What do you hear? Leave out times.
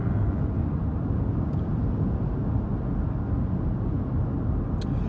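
Steady low rumble of a car heard from inside its cabin.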